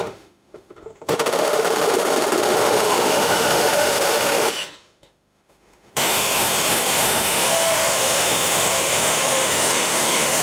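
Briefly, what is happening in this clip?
Electric angle grinder with an abrasive disc grinding a rough cut metal edge smooth.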